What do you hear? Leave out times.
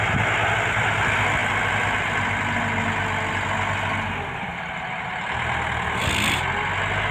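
Cat 130G motor grader's diesel engine running steadily while the blade cuts and pushes soil.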